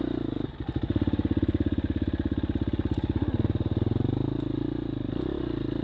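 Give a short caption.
KTM off-road motorcycle engine running under constantly changing throttle while riding a rough trail, with scattered knocks and clatter.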